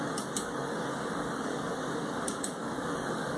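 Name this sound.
computer mouse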